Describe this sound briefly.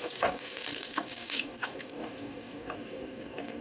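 Wooden spoon stirring a wet tomato-and-sausage mixture in an enamel Dutch oven on the stove, with wet stirring sounds and small clicks of the spoon against the pot.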